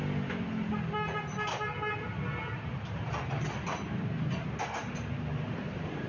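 A vehicle horn sounds once for about a second and a half, starting about a second in, over a steady rumble of traffic and workshop noise. A few sharp clicks come near the end of the horn and twice more later.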